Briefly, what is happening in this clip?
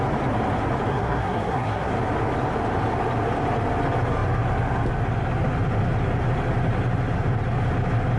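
International DT466 inline-six diesel engine of a Sterling L9500 dump truck idling steadily.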